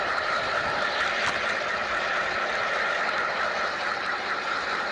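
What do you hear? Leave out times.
G scale model train running along its track, heard from on board: a steady whirring of motor, gears and wheels on the rails.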